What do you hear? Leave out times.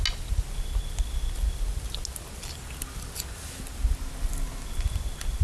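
A man chewing and biting into pan-fried whole crappie, close to the microphone, with scattered sharp clicks.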